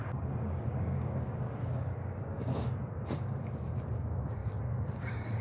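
Outdoor background: a steady low rumble, with two soft clicks about two and a half seconds in.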